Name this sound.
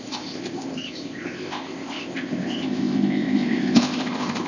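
bird wings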